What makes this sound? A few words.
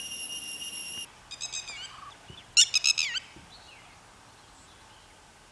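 lapwing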